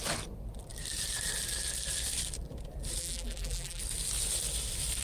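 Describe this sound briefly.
Volcanic gravel bonsai substrate poured from a plastic soil scoop into a plastic basket pot, in several gritty pours with scraping in between.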